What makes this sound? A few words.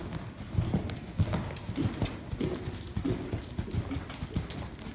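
horse hooves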